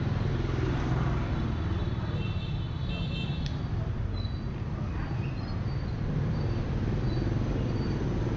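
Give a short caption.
Steady low rumble of motor scooter traffic.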